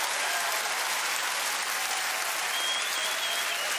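Theatre audience applauding, a steady dense clapping that holds at the same level throughout.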